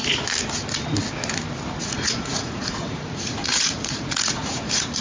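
A disposable black-pepper grinder twisted by hand, its grinding head crunching and clicking in short irregular runs with pauses between.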